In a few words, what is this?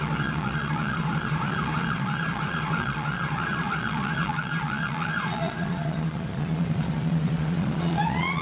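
ambulance siren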